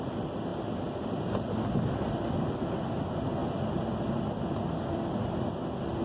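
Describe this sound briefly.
Steady road noise from inside a vehicle driving along a highway: tyre and engine noise.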